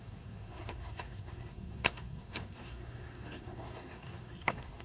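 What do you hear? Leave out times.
Carving gouge hand-pushed through wood, making quiet paring cuts with scattered sharp clicks and ticks as the edge bites and chips break away.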